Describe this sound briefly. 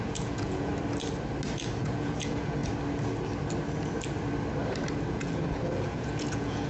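Close-up eating sounds: wet chewing and mouth smacks with many small clicks of fingers picking food off a plate.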